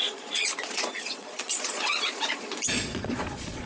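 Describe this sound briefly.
Scattered light clicks and taps from hands handling multimeter probes and computer power-cable connectors on a graphics card and motherboard.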